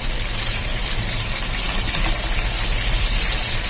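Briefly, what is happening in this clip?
Bread-crumb-coated cheese bread balls deep-frying in hot oil, a steady crackling sizzle of bubbling oil.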